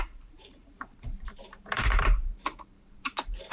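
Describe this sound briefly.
Typing on a Freewrite 3rd Generation Smart Typewriter's mechanical keyboard: quick runs of key clicks in irregular bursts, with short pauses between them.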